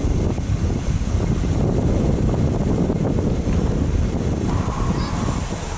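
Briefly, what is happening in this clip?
Low rumble of wind on the microphone and bicycle tyres rolling over brick block paving.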